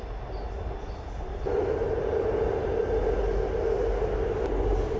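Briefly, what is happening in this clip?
Inside a moving airport-line commuter train car: a loud, steady running rumble.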